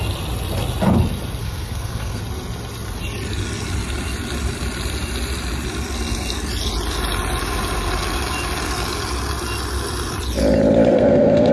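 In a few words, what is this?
chainsaw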